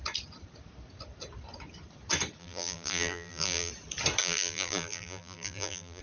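Scattered light clicks and a few sharper knocks at irregular spacing, from a hand screwdriver and screws being worked into a folding workbench's frame.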